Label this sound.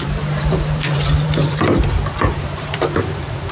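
turtle claws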